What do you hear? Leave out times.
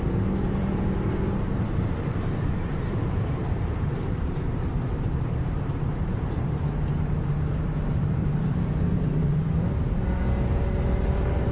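BMW M6's S85 5.0-litre V10 engine heard from inside the cabin, pulling steadily in sixth gear at motorway speed, over road and wind noise. Its pitch climbs slowly several times as the car gathers speed.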